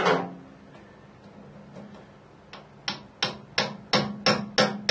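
Steel hammer blows on the taper pin that locates the lathe's gap bed. One loud blow comes at the start, then after a pause a run of about eight sharp taps, roughly three a second, driving the pin home with a punch.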